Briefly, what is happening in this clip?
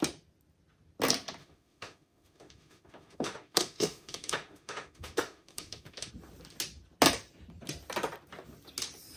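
Mahjong tiles clicking and clacking as they are set down and discarded on the table. The clicks are sharp and irregular.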